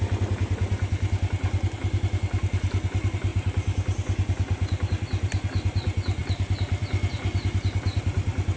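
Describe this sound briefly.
Honda Wave 100's small single-cylinder four-stroke engine idling just after starting.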